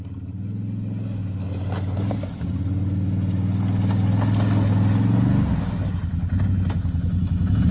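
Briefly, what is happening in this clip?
ATV engine revving up and down in repeated pulls while the quad churns through icy, muddy water.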